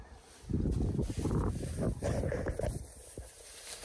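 Rustling and scuffing of footsteps through grass, irregular and lasting about two seconds, starting just under a second in.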